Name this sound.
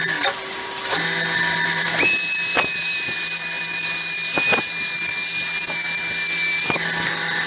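rotary tool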